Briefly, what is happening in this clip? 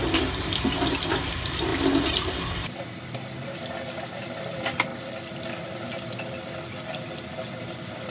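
Kitchen tap water running and splashing into a stainless steel sink as a fennel bulb is rinsed under the stream by hand.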